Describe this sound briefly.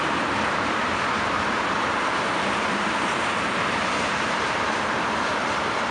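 Freight train of tank cars rolling past: a steady rumble and clatter of steel wheels on the rails.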